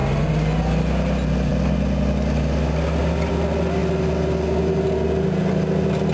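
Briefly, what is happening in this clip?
John Deere 8530 tractor's six-cylinder diesel engine running under load while pulling a subsoiler through the soil.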